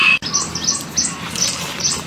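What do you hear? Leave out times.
A rooster crowing a few times.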